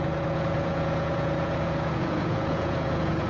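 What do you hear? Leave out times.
Diesel power pack of a self-propelled modular transporter running steadily at low revs while the loaded transporter creeps forward, its engine note shifting slightly a couple of times.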